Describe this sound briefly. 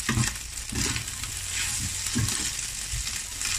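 Diced potatoes and egg sizzling in a nonstick frying pan, a steady hiss, while a spatula is stirred through them, scraping and knocking against the pan in short strokes that come more sparsely later on.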